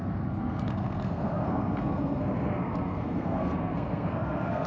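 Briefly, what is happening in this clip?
Steady low background noise that swells gradually louder, like distant engine noise, with a few faint clicks on top.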